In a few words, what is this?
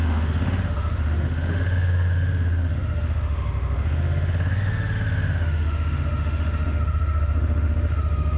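motorcycle engine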